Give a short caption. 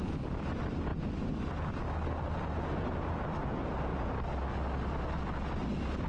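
Honda CT125 Hunter Cub's single-cylinder engine running steadily while being ridden, a low drone under heavy wind rush on the microphone.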